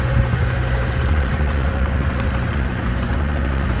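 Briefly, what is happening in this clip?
Heavy diesel engines running steadily, a dump truck's and a small crawler bulldozer's, as the truck raises its bed and tips a load of dirt.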